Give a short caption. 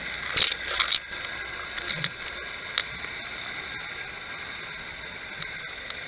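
Underwater audio from a camera on a fluke fishing rig moving over a sand bottom: a steady hiss.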